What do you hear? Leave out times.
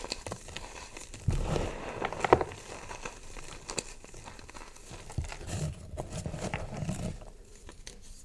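Reformed gym chalk bars crushed by hand: continuous crunching and crumbling of the chalk, with a few sharp snaps as pieces break.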